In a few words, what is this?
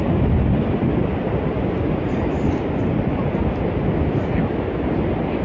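wind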